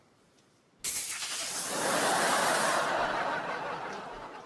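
Sitcom studio audience laughing. The laughter comes in suddenly about half a second in, swells, and then slowly dies away.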